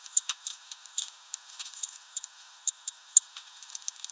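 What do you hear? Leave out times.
Hawfinch cracking seeds in its heavy bill: irregular sharp clicks and cracks in clusters, with short pauses between them.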